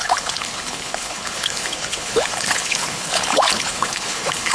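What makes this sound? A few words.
water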